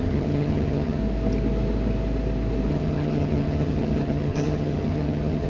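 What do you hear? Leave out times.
Steady ship machinery noise, a constant low drone with a thin steady whine held over it. A couple of faint clicks sound late on.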